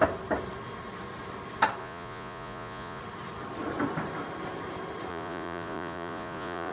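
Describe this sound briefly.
Heavy Poreba engine lathe running with a steady hum while its headstock gear-change levers are shifted.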